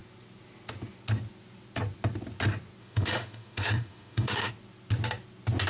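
Kaiweets HT118A multimeter knocking against a wooden workbench as it is pushed and tipped over on its fold-out stand leg: about a dozen irregular hard knocks, each a dull thud with a sharp click.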